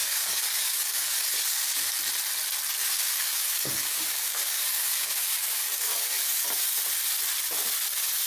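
Chopped onion and tomato sizzling steadily in oil in a nonstick pan, with a spoon stirring and scraping the pan a few times in the second half.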